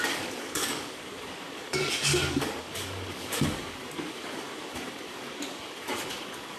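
Peanuts poured from a stainless steel colander into a blender jar, with scattered clinks and rattles of nuts and metal against the jar. Light knocks follow as the lid is handled, the loudest a single sharp knock about three and a half seconds in.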